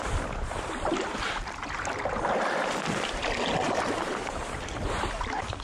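Canoe being paddled through choppy water: water splashing and lapping at the hull with each stroke, with wind on the microphone. The splashing swells and eases, loudest about four seconds in.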